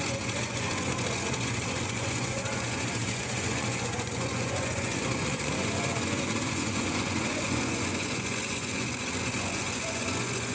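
Multi-engine modified pulling tractor running steadily while stationary, a loud continuous engine drone, with a voice faint in the background.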